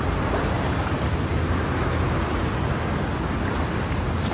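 Steady outdoor city background with a low traffic rumble, and a short sharp click near the end.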